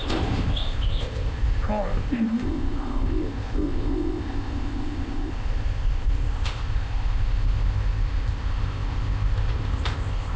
cologne, chlodwigplatz, schlüsselanfertigung
soundmap: köln/ nrw
schluesselanfertigung, kundengespräch und maschinengeräusch, im hintergrund baugeräusche vom chlodwigplatz
project: social ambiences/ listen to the people - in & outdoor nearfield
5 June, 20:39